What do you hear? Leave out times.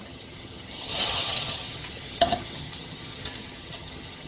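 Water bubbling steadily in a white enamel pot.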